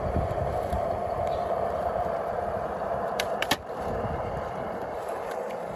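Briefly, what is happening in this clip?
Skateboard wheels rolling over smooth concrete.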